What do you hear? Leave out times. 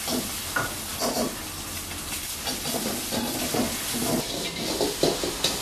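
A metal ladle clanking and scraping in a wok during stir-frying.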